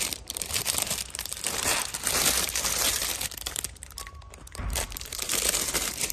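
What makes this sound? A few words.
plastic packaging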